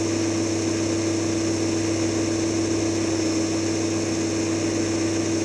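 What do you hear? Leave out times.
Steady electrical hum with one unchanging tone, picked up inside the RC truck's body; it does not change as the truck drives.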